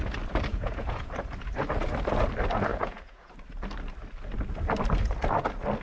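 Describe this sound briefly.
Mountain bike clattering and crunching over a rocky trail, a steady run of knocks and rattles, with wind rumbling on the microphone.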